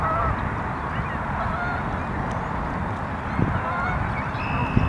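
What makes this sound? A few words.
bird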